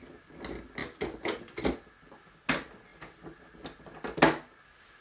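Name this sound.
drawing machine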